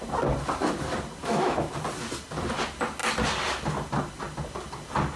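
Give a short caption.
Light knocks, clacks and rustling from things being handled and set down inside a wire-grid C&C cage, coming at irregular intervals.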